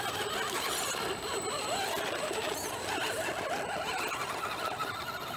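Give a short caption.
RC scale crawler with an FJ45 Land Cruiser body on an SCX10 chassis, climbing at close range: its electric motor and gears whine while the tyres spin and scrabble through loose dirt and gravel.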